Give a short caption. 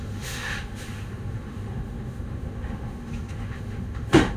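Edinburgh tram (CAF Urbos 3) running, heard from inside the driver's cab as a steady low rumble.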